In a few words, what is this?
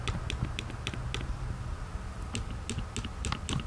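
keyboard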